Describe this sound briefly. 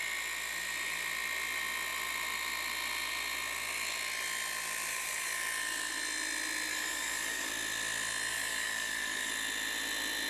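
Electric car paint polisher running at raised speed on a body panel, a steady high-pitched motor whine as it works the polish in during a single-stage paint correction.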